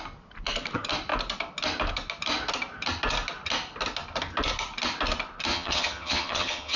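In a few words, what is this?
bottle jack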